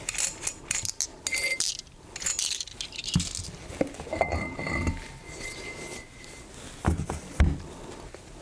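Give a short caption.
Scattered metallic clinks and knocks of an open-end wrench working the metal acorn nuts off a positive displacement pump's stainless front cover, with the nuts and cover being handled. Several clinks leave a short ringing tone.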